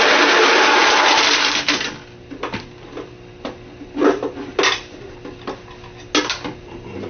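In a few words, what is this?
pouring candy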